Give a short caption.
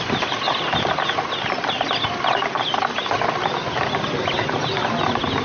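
A group of ducklings peeping continually, many short high calls overlapping, with quick clicks of their bills pecking feed off a plastic basin.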